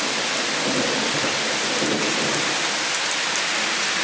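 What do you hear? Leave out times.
Steady heavy rain falling on garden foliage and lawn.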